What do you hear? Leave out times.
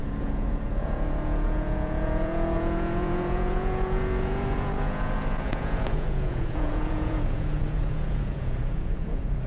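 2010 Corvette Grand Sport's 6.2-litre LS3 V8 heard from inside the cabin while being driven hard on track.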